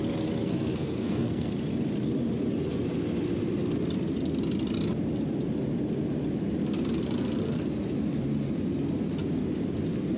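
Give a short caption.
Motorcycle on the move: a steady, loud rumble of engine and wind buffeting the microphone.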